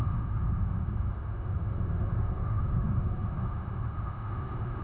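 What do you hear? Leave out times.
Motorcycle riding at road speed: heavy wind rumble on the bike-mounted camera's microphone, with the engine note underneath slowly rising and falling in pitch as the throttle changes.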